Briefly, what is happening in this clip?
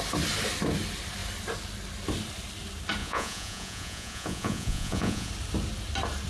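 A spatula stirring young jackfruit pieces through curry paste in a clay pot over heat: a steady sizzle with scraping and sharp knocks of the spatula against the pot.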